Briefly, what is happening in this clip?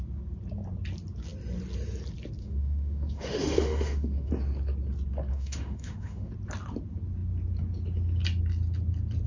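Close-miked eating sounds: chewing and wet mouth noises, with small clicks as rice, dal and curry are mixed by hand on a plate and eaten with the fingers.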